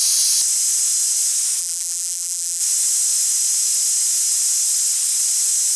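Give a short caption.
Benchtop table saw starting up and running, heard as a steady, even high hiss while a crosscut sled is pushed through it.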